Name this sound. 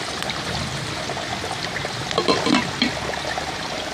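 pouring water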